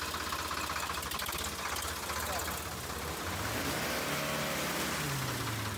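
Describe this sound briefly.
Diesel engine revved up and down over and over.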